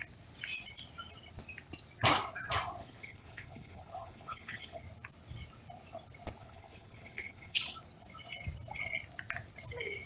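Crickets and other night insects trilling in a steady, high, even tone, with scattered faint clicks and one sharper knock about two seconds in.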